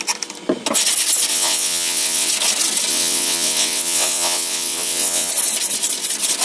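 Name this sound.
hand sanding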